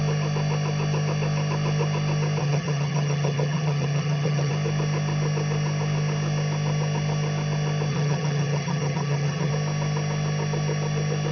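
Milling machine running with an end mill climb-milling into the corner of a small casting. It is a steady machine hum with a fast even pulse, unchanging throughout.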